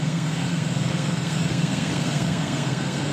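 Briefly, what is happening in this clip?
Steady mechanical drone of a running motor or engine, even and unbroken.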